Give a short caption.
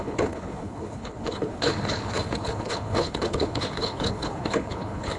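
Irregular metallic clicks and clinks of a hand tool tightening the bolts of a light's mounting bracket on a galvanized steel post.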